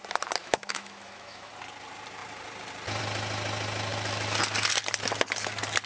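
Car tyre crushing plastic toys, with a run of sharp cracks and snaps in the first second and another from about four and a half to six seconds in. The car's engine idles underneath, a steady low hum after a cut about three seconds in.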